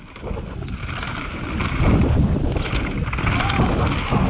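Mountain bike riding fast down a dirt trail: wind rushing over the microphone and tyres rumbling and rattling over rough ground, louder from about two seconds in.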